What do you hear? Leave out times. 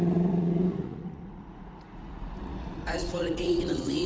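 A car engine revving hard in repeated rising surges as the car spins donuts.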